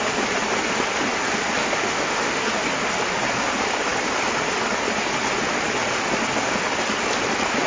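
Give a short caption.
Small waterfall splashing steadily into a shallow pool, a constant rush of running water with no breaks or changes.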